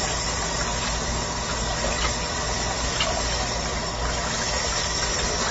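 Water sloshing and running in a kitchen sink as a cast-iron motorcycle cylinder is moved about in soapy water, with a few faint small knocks, over a steady low hum.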